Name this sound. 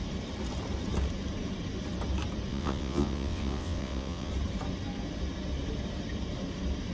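noodle cup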